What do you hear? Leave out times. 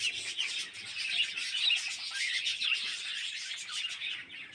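A flock of small parrots, mostly budgerigars along with cockatiels and lovebirds, chirping and chattering continuously and overlapping.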